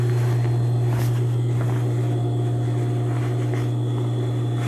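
A steady low hum, with faint rustling of fabric as a tote bag and its lining are pulled through the lining's opening to turn them right side out.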